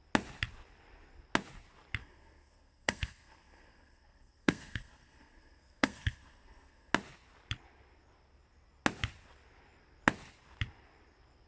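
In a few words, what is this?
fireworks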